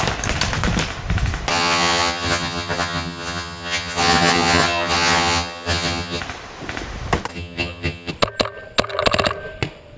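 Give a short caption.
Paintball markers firing in fast, overlapping strings of pops.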